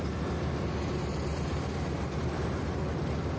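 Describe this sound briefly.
Steady engine and road noise heard from inside the cabin of a moving bus.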